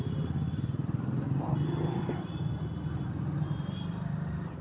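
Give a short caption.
Motorcycle engine running steadily.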